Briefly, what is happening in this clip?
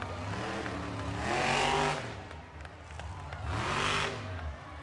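Monster truck engines revving up and falling back again and again.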